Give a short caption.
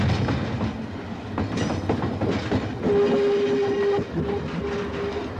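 Freight train running, its wagons rattling and clattering over the rails.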